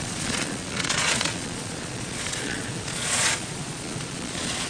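Water and black sand sloshing faintly in a plastic gold pan as it is tilted and shaken, a few soft swishes.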